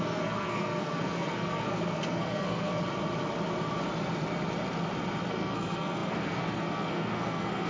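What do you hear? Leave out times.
Large lathe trepanning Inconel 718 at 22 rpm under flood coolant, the tool cutting smoothly: a steady, even machining noise with a constant low hum.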